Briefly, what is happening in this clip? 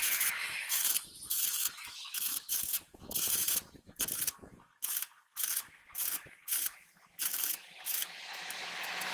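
Stop-start metalwork on a truck axle casing being repaired for holes: bursts of crackling and scraping, broken by many abrupt short gaps.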